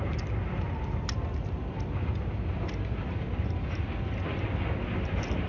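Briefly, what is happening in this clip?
Small boat's 8 hp engine running steadily at idle, a constant low drone, with a few light clicks over it.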